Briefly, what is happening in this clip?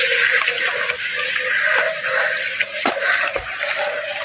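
A few soft footfalls of rubber flip-flops on dry soil, over a steady outdoor hiss with a faint steady hum.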